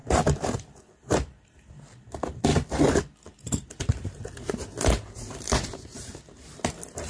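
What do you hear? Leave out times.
Corrugated cardboard shipping box being torn open by hand: tape and cardboard ripping, flaps pulled back, plastic wrap crinkling and boxes knocking as the contents are lifted out. An irregular run of rips, rustles and knocks.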